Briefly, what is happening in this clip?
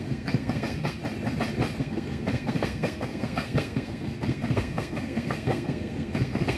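Indian Railways LHB passenger coaches rolling past at low speed, their wheels clattering steadily over the rail joints.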